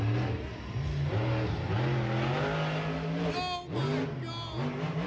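Monster truck engine revving hard in repeated surges, its pitch rising and dropping as the truck drives at and launches off a jump.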